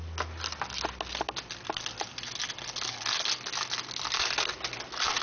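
Foil wrapper of a baseball card pack crinkling and tearing as it is peeled open by hand, a run of crisp crackles with a couple of louder snaps near the end.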